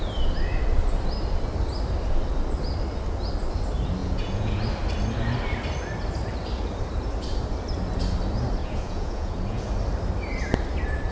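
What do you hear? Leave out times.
Forest birdsong: several small wild birds singing and calling in short chirps and brief phrases, scattered and overlapping, over a steady low rumble.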